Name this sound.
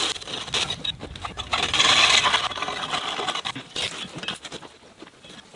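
ice scraping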